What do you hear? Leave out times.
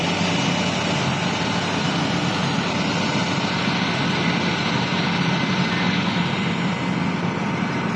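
Heavy diesel trucks running steadily.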